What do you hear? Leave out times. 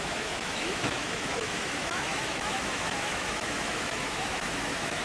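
Busy street ambience: a steady wash of distant crowd chatter and traffic.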